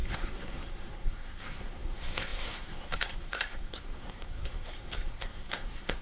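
Pages of a paper booklet being flicked through by hand: a string of light, irregular ticks, with a soft swish of paper about two seconds in.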